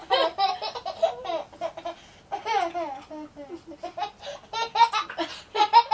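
A toddler laughing in a string of short, high-pitched laughs while being played with.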